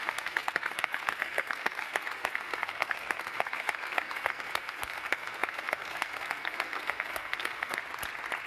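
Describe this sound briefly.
Audience applauding, many hands clapping in a dense, steady patter that starts suddenly.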